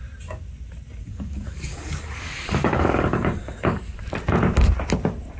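Two kittens wrestling on a rug and wooden floor: quick scrabbling of paws and claws, a run of rapid ticks, then scattered taps and a thump about five seconds in.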